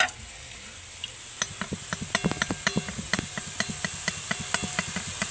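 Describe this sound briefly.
Drops of gram-flour (besan) batter falling through a perforated ladle into hot oil in a wok, sizzling and crackling as they fry into boondi.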